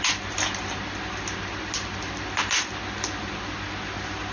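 Plastic packaging of a film disc case being handled and picked at: a few short, sharp plastic clicks and crackles, the loudest pair coming close together a little past halfway, over a steady low hum.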